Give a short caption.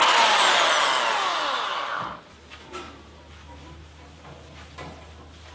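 Corded Bosch electric drill with a step drill bit boring through a flat plate.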